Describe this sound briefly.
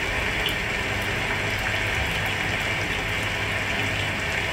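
Steady rain falling, an even hiss with scattered faint ticks of individual drops.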